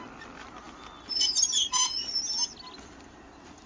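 Birds chirping: a short burst of high, rapid twittering starting about a second in and lasting about a second and a half, over a faint outdoor background.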